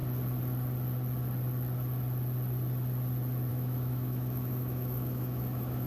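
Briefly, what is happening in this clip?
Steady, loud drone of a small propeller plane's engine heard from inside the cabin in flight, dominated by a strong low hum.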